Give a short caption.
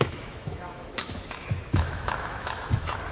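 Badminton rally.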